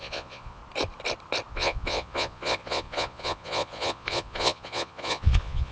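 A blade rasping on fatwood in quick, even strokes, about four a second, starting about a second in and stopping a little after five seconds in, as fire-lighting material is prepared.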